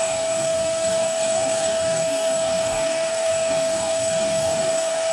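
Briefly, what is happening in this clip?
Portable carpet cleaner's suction motor running steadily with a constant high whine, sucking up water through its hose and hand tool.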